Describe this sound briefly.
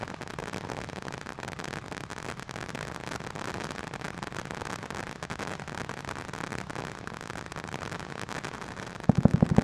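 Jim Dandy 500 g firework cake running as a ground fountain, spraying and crackling steadily.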